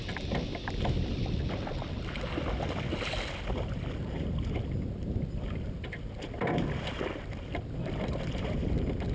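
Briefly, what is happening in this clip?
Wind buffeting the microphone and water slapping against a small aluminum fishing boat.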